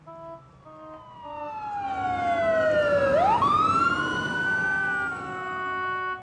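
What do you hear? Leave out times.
An emergency vehicle siren passes.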